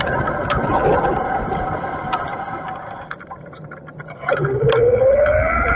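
Riding noise from a bicycle with a Bafang BBS mid-drive motor: wind and road rumble fading as it slows, with scattered sharp clicks and rattles. About four seconds in, the motor's whine starts and rises steadily in pitch as it accelerates.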